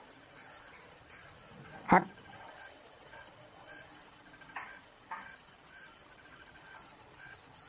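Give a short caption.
Night insects chirping steadily in short, high, repeated pulses.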